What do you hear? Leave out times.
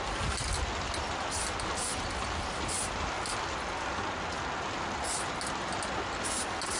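Steady rain falling.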